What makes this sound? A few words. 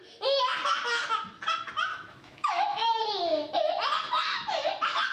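toddler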